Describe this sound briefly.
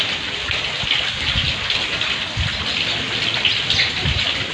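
Steady rain falling on wet ground: a dense even hiss with many small drop taps.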